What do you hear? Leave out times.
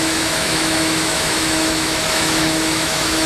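Electric motor and propeller of a model aircraft in flight, running at a steady speed.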